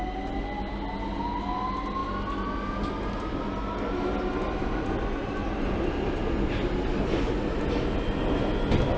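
Victoria line 2009 Stock tube train accelerating away from a station: the traction motors give a whine that rises in pitch and then levels off, over a rumble that grows louder as the train gathers speed, with a few clicks from the track near the end.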